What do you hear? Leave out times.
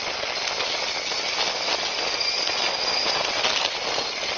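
Steady hiss of a bicycle rolling on asphalt, tyre and air noise as the rider cruises along.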